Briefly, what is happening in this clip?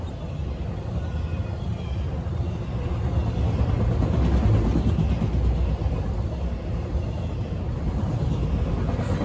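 Intermodal freight train's flatcars loaded with trailers and containers rolling past, steel wheels running steadily on the rails.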